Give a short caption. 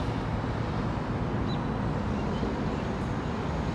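Outdoor ambience: a steady low rumble of distant city noise.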